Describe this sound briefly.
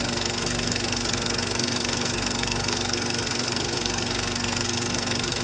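Cine film projector running steadily: a constant motor hum with the rapid mechanical clatter of the film being driven through the gate.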